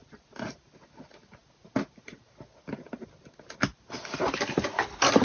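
Cardboard toy packaging and its plastic parts being handled: scattered small clicks and taps, then a denser rustling about four and a half seconds in, with a knock near the end.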